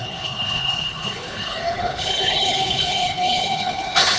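Fire truck sirens wailing over street traffic, with several tones rising in pitch about a second in. Near the end a loud, harsh blast cuts in.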